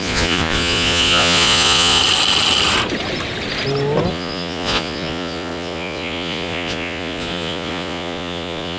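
A sharp click, then a fishing reel being cranked: a steady whirr for about two and a half seconds that stops abruptly. A single click follows about four and a half seconds in.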